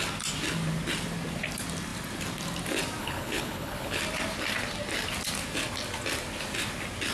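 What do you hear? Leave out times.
Close-up mouth sounds of eating.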